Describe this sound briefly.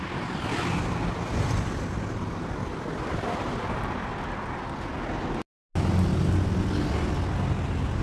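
Street traffic: vehicle engines running and passing close by, a steady low hum over road noise.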